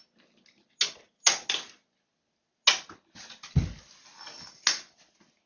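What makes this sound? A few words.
kittens playing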